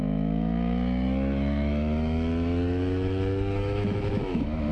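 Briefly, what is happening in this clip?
Yamaha MT-03's parallel-twin engine running through a straight pipe with no muffler.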